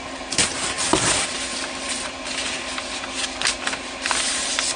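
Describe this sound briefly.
Cardboard shipping box being opened by hand: a few sharp knocks and scrapes of the lid.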